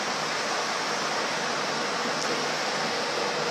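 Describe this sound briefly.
A steady rushing noise.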